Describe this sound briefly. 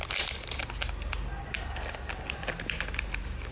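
A small clear plastic packet crinkling and crackling as it is handled and torn open, with several louder sharp snaps among the crackles.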